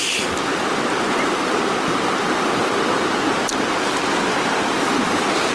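Shallow mountain stream running over rocks, a steady rushing of water. One sharp click sounds a little past halfway through.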